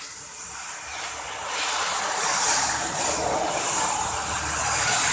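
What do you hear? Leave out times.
Gas welding torch burning with a steady hissing flame.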